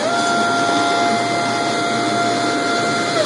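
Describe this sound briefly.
Stepper motors of a mUVe 1 resin 3D printer whining as its axes move at speed.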